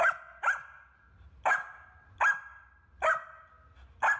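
Yellow Labrador Retriever puppy barking: six short barks at roughly one-second spacing, the first two close together.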